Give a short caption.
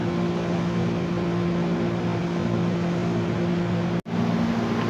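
KRL electric commuter train running with a steady electrical hum and rumble.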